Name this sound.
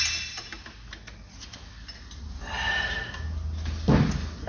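clutch plates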